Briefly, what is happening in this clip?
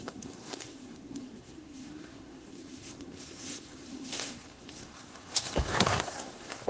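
Footsteps crunching and scuffing through dry leaf litter and twigs while climbing a steep wooded slope, with irregular sharp cracks and rustling bursts as brush is pushed aside.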